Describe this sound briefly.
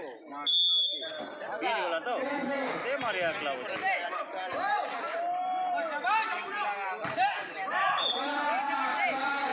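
Many voices of players and spectators shouting and talking over each other during a volleyball rally.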